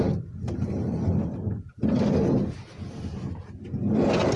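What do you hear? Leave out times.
Clunks, knocks and rustling as the driver's door of a Ford van is opened and someone climbs into the driver's seat. Several louder swells of rustling come in among the knocks.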